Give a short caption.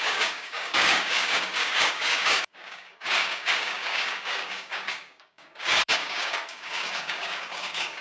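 Steel chains clattering and banging around inside the empty steel fuel tank of a 1976 Mazda RX-5 Cosmo as the tank is shaken hard: the old 'chaining out' trick to knock loose rust and debris from inside.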